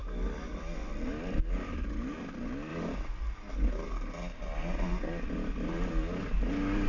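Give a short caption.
Dirt bike engine heard from on board, revving up and down over and over as the throttle opens and closes on a rough trail, over a low rumble.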